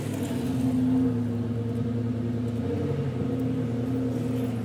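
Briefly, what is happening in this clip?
A few light handling knocks.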